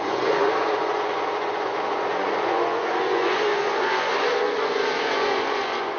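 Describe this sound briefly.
Two Super Pro drag racing cars, a front-engine dragster and a door car, launch off the starting line at full throttle and race down the strip.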